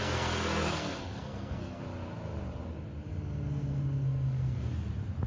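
Dodge Charger Daytona 392's HEMI V8 at high revs in a burnout, with loud tyre noise from the wheelspin. About a second and a half in the wheelspin stops and the V8 runs on at a lower, steady note as the car drives off, growing louder near the end.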